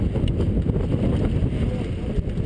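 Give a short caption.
Wind buffeting the microphone in a 13-knot breeze, a steady low rumble, on a sailboat under way.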